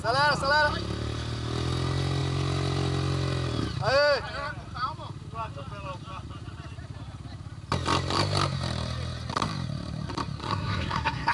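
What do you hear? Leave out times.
Dirt bike engine revving in bursts while the bike is bogged down in deep mud.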